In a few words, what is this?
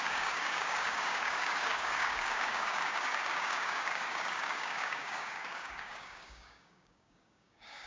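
applause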